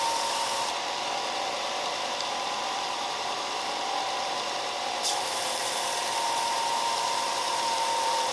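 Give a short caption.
Shop Fox benchtop belt sander running steadily.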